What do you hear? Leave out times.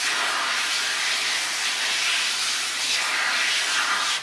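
Xlerator high-speed hand dryer switching on abruptly and blowing loudly and steadily over hands held in the airflow.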